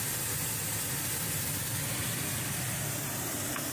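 Steam blower ring of a wood-fired fire-tube boiler running: a steady, loud rush of steam with a low rumble, forcing a strong draft through the fire.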